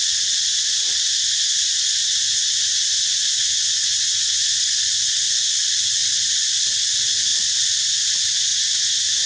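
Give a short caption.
Steady, unbroken buzzing chorus of insects.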